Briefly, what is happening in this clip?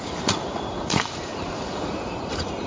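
Dry wooden sticks giving four sharp cracks as they are handled and set in place.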